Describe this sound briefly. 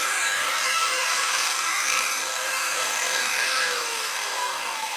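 Makita corded electric drill run with no load as a test, holding a steady high whine at full speed.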